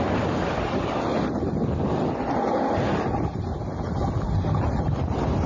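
Wind buffeting the camera's microphone, mixed with the hiss and scrape of a snowboard's edge carving over packed snow at speed.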